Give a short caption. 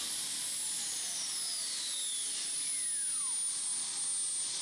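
A modified pulling tractor running at full power as it drags the weight-transfer sled down the track.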